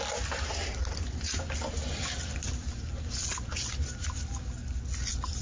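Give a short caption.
Handling noise of tools and metal parts on a workbench.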